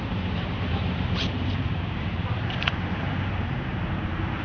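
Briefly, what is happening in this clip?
Handling noise from a phone held while walking outdoors: rustling and a few sharp clicks as a hand covers the microphone, over a steady low rumble of street noise.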